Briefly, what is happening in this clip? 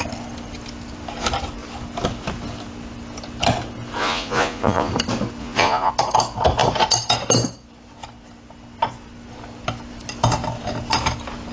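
Steel tie rod clamped in a cast-iron bench vise being levered by hand to straighten it: irregular metallic clinks, knocks and scraping strains against the vise jaws.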